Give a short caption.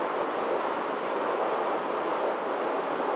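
Steady rush of airflow and motor noise from a long-range FPV aircraft in flight, picked up by its onboard camera, with a faint steady whine underneath.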